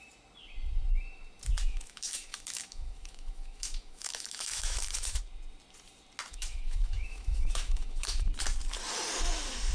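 Cellophane wrapper on a new deck of playing cards crinkling and crackling as the deck is handled and the wrapper worked open, with a heavier spell of crinkling near the end. A low rumble runs underneath.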